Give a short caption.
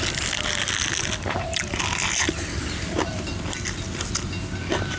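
Close-up crunching and chewing of a crisp raw cabbage leaf.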